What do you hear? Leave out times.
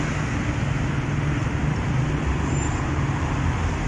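Steady city road traffic.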